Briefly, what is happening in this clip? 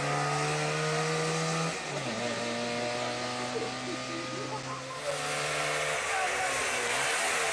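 Trabant P60 rally car's two-stroke twin-cylinder engine revving hard as it accelerates.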